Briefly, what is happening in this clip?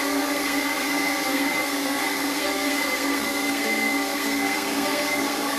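Electric stand mixer running steadily, beating a fruit-cake batter, with a constant motor whine.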